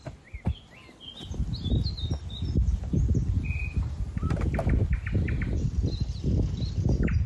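Small birds chirping with short high calls. From about a second in, close rustling and crunching of dry material, full of small clicks, drowns them out and is the loudest sound.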